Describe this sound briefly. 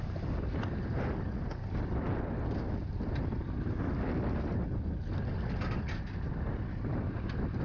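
Steady wind buffeting the camera microphone on open water, with a few light clicks and knocks scattered through it.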